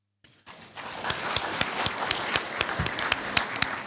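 Audience applauding, with many individual claps. It starts after a brief dead silence about half a second in.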